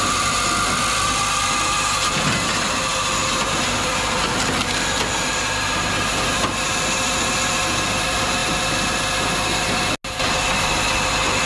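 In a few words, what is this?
tractor engine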